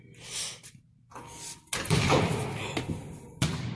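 A basketball shot from the balcony bangs sharply against the hoop about two seconds in, the bang ringing on in the big gym's echo, then another hard impact comes near the end.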